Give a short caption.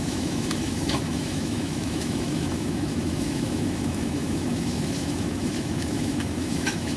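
Whitebait patties sizzling in oil in a nonstick frying pan, over a steady low rumble.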